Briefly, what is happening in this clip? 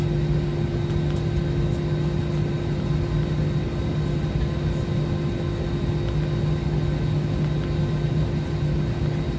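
Steady airliner cabin drone: engine and airflow noise with a constant low hum that does not change.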